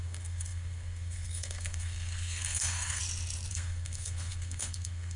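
Small bracelet packages being handled and torn open: rustling and tearing, with a sharp click about halfway through and a smaller one about two seconds later.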